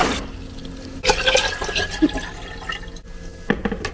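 Water from a refrigerator door dispenser running into a ceramic mug, cutting off just after the start, then light dripping and handling sounds. Two sharp clicks come near the end.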